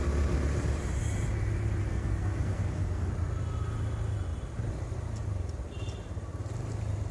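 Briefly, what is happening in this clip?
TVS Raider 125's single-cylinder engine running while riding, its note swelling and easing with the throttle, over wind and road noise.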